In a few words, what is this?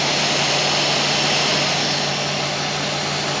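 tyre deflator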